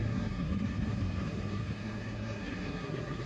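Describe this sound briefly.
Heinkel He 111 bomber's inertia starter winding up with a rising whine that levels off.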